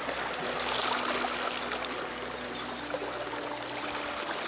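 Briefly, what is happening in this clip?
Seawater lapping and washing against shoreline rocks, a continuous splashing wash that swells and eases.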